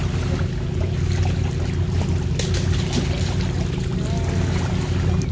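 Steady low drone of a boat engine running out on the water.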